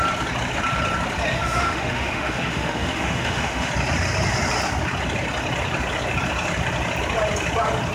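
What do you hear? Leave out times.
A truck's reversing alarm beeps at even spacing over the low running of truck engines.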